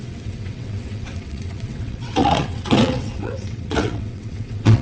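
Kitchen cupboard and dishes being handled as a bowl is fetched: four separate knocks and clinks, the loudest near the end.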